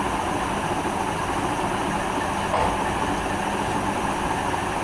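Steady background hiss with a faint low hum, broken once, a little past halfway, by a brief click.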